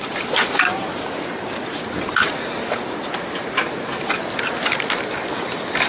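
Scattered light clicks and taps from handling a spinning rod and reel while switching the metal jig, the sharpest a little over two seconds in, over a steady background hiss.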